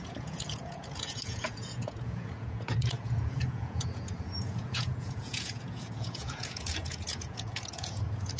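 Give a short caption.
Bicycle in motion: irregular light metallic jingling and clicking over a low rumble.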